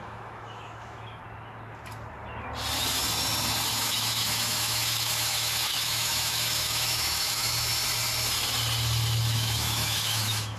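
DeWALT 20V brushless cordless pole saw starting up about two and a half seconds in and running for about eight seconds, a steady whir that grows loudest near the end before it stops.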